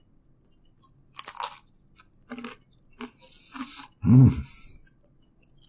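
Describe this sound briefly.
A man biting and chewing thin-crust Pizza Hut pizza close to the microphone.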